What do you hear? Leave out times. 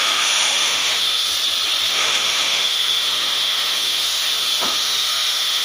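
CNC plasma cutter cutting steel plate: a steady hiss from the plasma torch.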